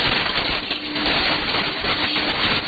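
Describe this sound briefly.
Shortwave AM broadcast received on 6100 kHz through a software-defined radio: a weak signal under heavy static hiss, with a faint low tone coming and going.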